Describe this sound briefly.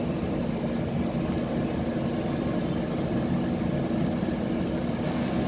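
Cabin noise inside a Scania K320 articulated city bus underway: steady engine rumble and road noise.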